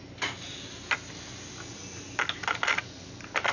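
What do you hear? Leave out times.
Clear plastic cassette clicking and clattering as it is fitted into a cassette deck's open tape door.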